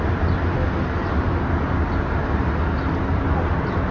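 Steady outdoor background rumble, even throughout, with no distinct events.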